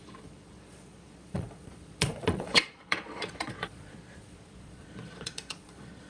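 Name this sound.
ratchet wrench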